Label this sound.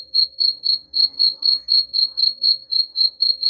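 cricket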